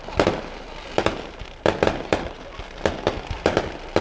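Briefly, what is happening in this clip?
Fireworks going off.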